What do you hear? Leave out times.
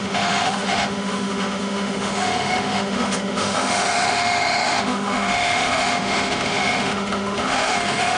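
Small bandsaw running with a steady motor hum, its blade cutting a thin copper strip held on a wooden block, the rasping cut starting and stopping again and again.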